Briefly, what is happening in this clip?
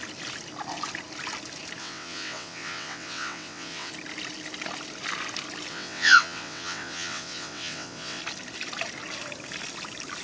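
Water from a hose running into a metal wash basin and spilling over the rim onto the ground in a steady trickle.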